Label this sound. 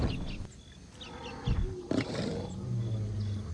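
animal roar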